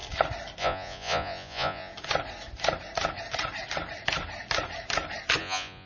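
Kitchen knife slicing spring onions on a chopping board: a steady run of knocks, about three or four a second.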